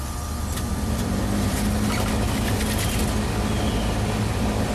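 Low, steady rumble of a passing road vehicle that swells about half a second in, with a few faint, short high chirps from small birds and a quick run of light clicks.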